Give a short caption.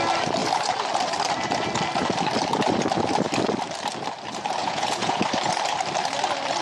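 Hooves of a large group of horses clip-clopping on a tarmac road at a walk, many overlapping hoofbeats in a continuous clatter.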